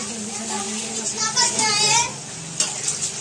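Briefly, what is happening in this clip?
Hand mixing a soft potato and cornflour dough in a plastic bowl, with soft squishing and scraping and a few light knocks.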